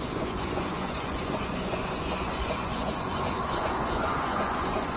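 Fine 20/14 diamond stone, oiled, stroked back and forth along a very hard CPM Rex121 powder-steel knife edge in a guided sharpener: a faint, even rubbing of abrasive on steel as the burr is worked off.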